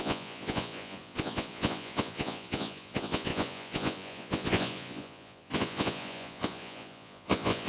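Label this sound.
fireworks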